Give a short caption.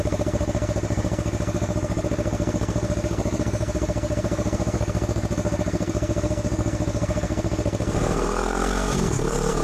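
2017 Yamaha R3's parallel-twin engine through an Akrapovic slip-on exhaust, with the catalytic converter still fitted.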